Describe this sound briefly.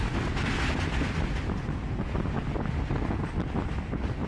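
Passenger train running across a steel truss rail bridge, heard from the open coach doorway: a steady rumble with frequent short clacks from the wheels on the rails, and wind buffeting the microphone.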